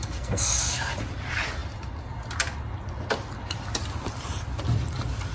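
A few light plastic clicks and rustles from handling a timing light's inductive clamp and plug wire, over a steady low hum.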